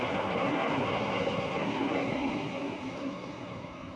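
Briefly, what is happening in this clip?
Class 345 (Bombardier Aventra) electric multiple unit running past close by, a steady whine over the rumble of its wheels.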